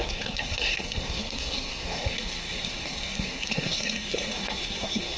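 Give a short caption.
Underwater water noise picked up by a submerged camera.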